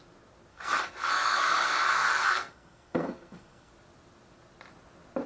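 Cordless drill-driver running on a screw in wooden pieces: a short blip about half a second in, then a steady run of about a second and a half that stops abruptly. Two short knocks follow, the first just after the drill stops.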